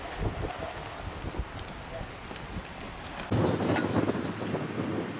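Wind rumbling on the microphone, with scattered low thumps. It gets abruptly louder and fuller about three and a half seconds in.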